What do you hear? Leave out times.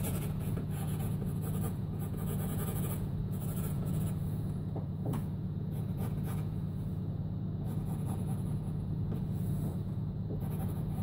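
Graphite pencil scratching across a sheet of paper in irregular sketching strokes, some short and some drawn out, over a steady low hum.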